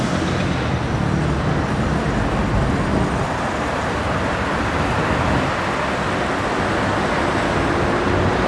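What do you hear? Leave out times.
Steady road traffic noise, a continuous low rumble of passing vehicles with no distinct events.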